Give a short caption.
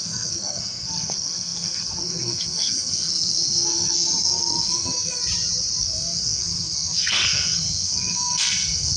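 A steady, high-pitched insect chorus of crickets trilling without a break.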